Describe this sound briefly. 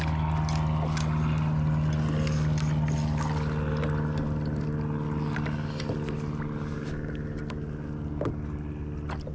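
A boat motor running steadily, a low hum that slowly fades, with scattered light knocks and clicks over it.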